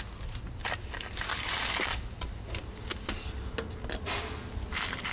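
Irregular metal clicks and short scrapes of a socket wrench being worked on a car's wheel nut, with a longer rasping scrape about one and a half seconds in. The standard wheel nuts are being tightened hard to free the locking wheel bolt.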